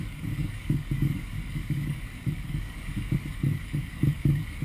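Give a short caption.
Powerboat running underway: a steady low engine drone, with irregular gusts of wind buffeting the microphone.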